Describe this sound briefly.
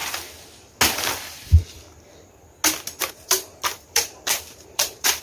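Machete chopping through sugar cane stalks: a run of sharp, irregular chops and cracks.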